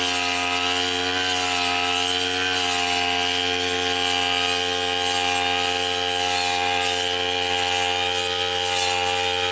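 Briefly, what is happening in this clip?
Backpack brush cutter engine running at high speed, its pitch wavering a little as the cutting head works through tall wet grass.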